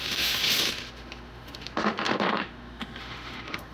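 A handful of dice and charms rattling as they are shaken, then thrown onto a wooden table, where they land in a short loud clatter about two seconds in. A few faint clicks follow.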